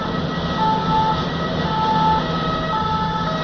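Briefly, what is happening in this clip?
Ambulance siren sounding a sequence of short steady tones that jump between pitches, over a steady low engine drone.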